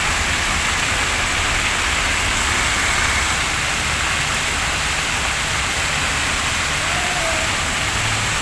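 Fountain jets splashing steadily into their basin: an even, unbroken rush of falling water.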